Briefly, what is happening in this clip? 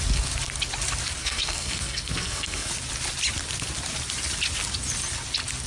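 A flock of red-winged blackbirds pecking and cracking birdseed in a stone bowl: many sharp, irregular clicks and taps, over a low steady rumble.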